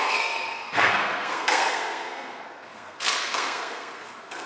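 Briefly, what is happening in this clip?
Squash rally.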